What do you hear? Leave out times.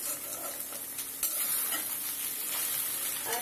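Maggi noodles with vegetables, egg and chicken sizzling as they stir-fry in a metal kadai.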